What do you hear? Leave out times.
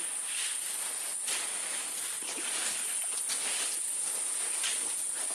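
A long-handled shovel scraping and scooping wet sand in shallow creek water, in irregular strokes with splashing.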